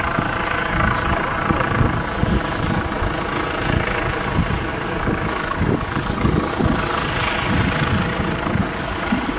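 Police helicopter flying overhead: a steady drone of rotor and engine, with gusts of wind rumbling on the microphone.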